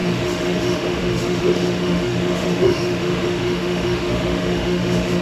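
3D printer running: its stepper motors and cooling fans make a steady hum with a quick, regular pulsing whine over it.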